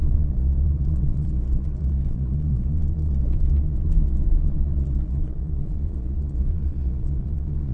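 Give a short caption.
Car driving along a rural road, heard from inside the cabin: a continuous low rumble of engine and tyre noise that wavers slightly in loudness.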